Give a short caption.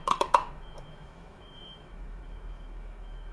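A spoon knocking and scraping as the last of the yogurt is worked out of a plastic tub into a glass jug.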